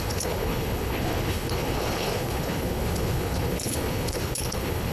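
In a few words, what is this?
water splash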